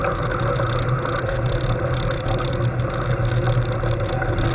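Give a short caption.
Westfield kit sports car's engine running steadily at low speed, a low hum with road and wind noise and no sharp revs.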